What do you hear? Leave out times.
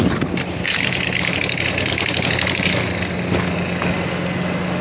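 Steady low mechanical hum of a running motor, like an engine idling.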